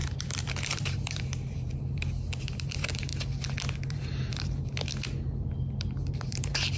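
Plastic lure packaging being crinkled and torn at by hand in a struggle to get it open: scattered sharp crackles and rips, over a steady low hum.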